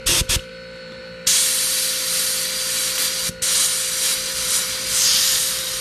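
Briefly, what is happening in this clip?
Badger Anthem 155 airbrush: a few light clicks and two brief bursts.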